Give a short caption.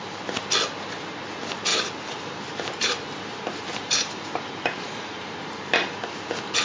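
Long knife slicing wagyu togarashi (beef shoulder cut) into yakiniku slices on a plastic cutting board.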